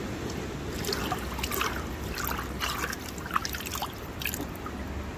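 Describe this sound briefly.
Shallow seawater washing over rocks and sand in a rock pool.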